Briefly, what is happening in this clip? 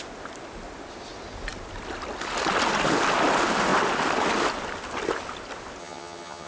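Water swishing and splashing around an angler's waders as he wades in a slow creek, in uneven surges.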